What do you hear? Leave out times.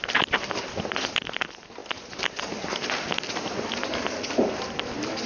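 A string of sharp, irregular clicks and knocks, about a dozen or more, over steady room noise.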